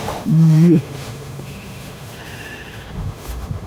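A faint, quavering sheep bleat, lasting about a second and a half around the middle.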